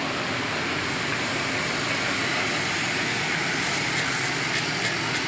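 Steady, loud mechanical drone of a running machine, even and unbroken throughout.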